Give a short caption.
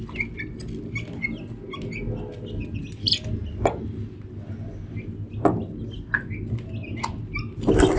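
Small birds chirping now and then over a low steady hum.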